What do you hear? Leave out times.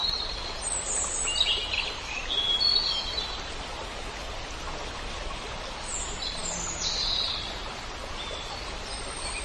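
Small birds chirping in short, scattered calls over a steady faint hiss.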